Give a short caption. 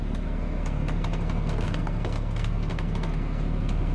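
Sailboat's inboard diesel engine running steadily under way, a low hum with scattered sharp clicks and rattles over it.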